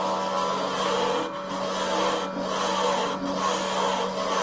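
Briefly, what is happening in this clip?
Bench grinder wheel running with a steady hum while the metal housing of an alternator is pressed against it, giving an uneven scraping and rubbing that swells and eases as the part is worked.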